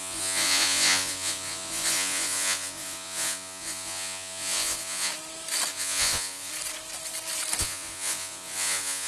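Small electric grass trimmer running with a steady whine that dips briefly in pitch several times as the head bites, over the rustle and crackle of grass and shrub leaves being chopped.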